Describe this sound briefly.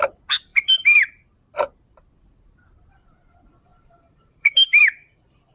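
Sooty-headed bulbul (kutilang) calling.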